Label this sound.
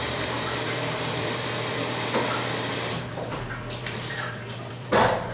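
running water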